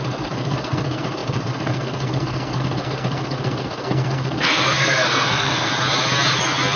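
CNY home embroidery machine stitching steadily on a test run after servicing, a fast, even mechanical hum from the needle drive and hoop motion. About two-thirds of the way in, a louder warbling sound with high, wavering tones comes in suddenly over it.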